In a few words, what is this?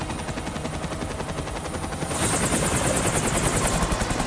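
helicopter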